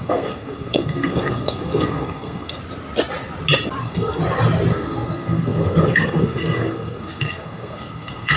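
Metal fork and spoon clinking and scraping against a ceramic plate while noodles are twirled up, several sharp ringing clinks, the loudest near the end.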